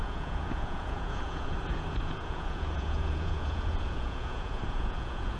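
Steady rumble of city freeway traffic below, with no single vehicle standing out.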